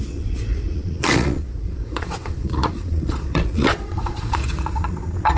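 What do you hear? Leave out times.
A cardboard parcel being torn open.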